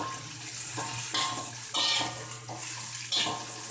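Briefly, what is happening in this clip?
Metal spatula scraping and knocking against a metal wok, in quick irregular strikes with a brief metallic ring, while onion rings stir-fry over a steady sizzle of hot oil.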